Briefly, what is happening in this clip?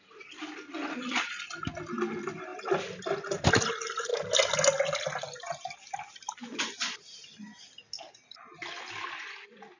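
Milkshake being poured into a jug, liquid splashing and glugging.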